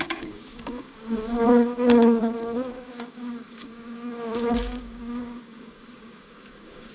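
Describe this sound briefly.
Bees buzzing.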